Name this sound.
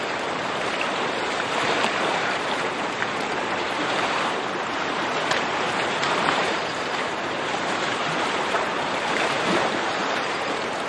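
river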